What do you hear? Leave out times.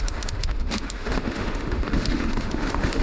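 Mountain bike being ridden over a rough trail: tyres running and the bike rattling over the ground, with wind rumbling on the microphone.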